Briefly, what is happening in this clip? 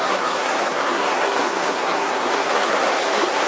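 Steady rushing and engine noise aboard a moving harbour sightseeing ship.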